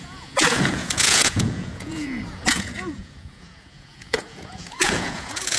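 Consumer ground fireworks going off: sharp cracks about a half and two and a half seconds in, with stretches of hissing, crackling spray, the loudest around the first crack and again near the end.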